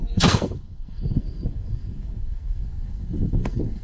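Homemade PVC compressed-air cannon firing once: its modified sprinkler valve dumps the stored air in one short, loud whoosh about half a second in. Wind buffets the microphone throughout, and a sharp click comes near the end.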